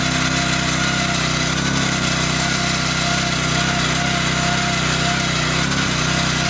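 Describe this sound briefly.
Honda Komame F210 mini tiller's small engine running steadily as its tines work through grassy soil, weeding and cultivating between crop rows.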